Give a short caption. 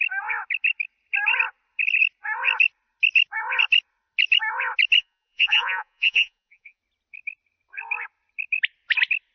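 Common quail calling.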